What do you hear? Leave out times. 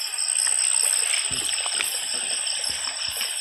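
Shallow freshwater stream trickling over its bed, with a steady high-pitched pulsing trill over it.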